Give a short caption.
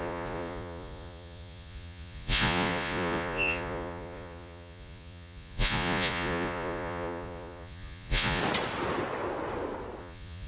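PSA PA10 .308 AR-10 pistol firing.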